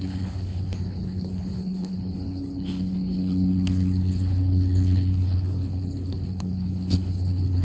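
A steady low mechanical drone that swells for a couple of seconds mid-way, under a thin high whine. A few light clicks come from a spinning reel's handle and bail being handled.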